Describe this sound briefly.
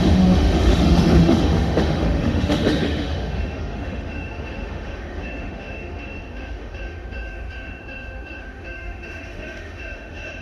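Freight train cars rolling past close by, wheels clattering over the rails. The last car goes by about a quarter of a minute in and the rumble fades as the train pulls away, leaving the steady ringing of the grade-crossing bell.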